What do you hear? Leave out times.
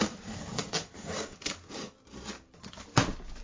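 Large cardboard shipping boxes being handled and opened.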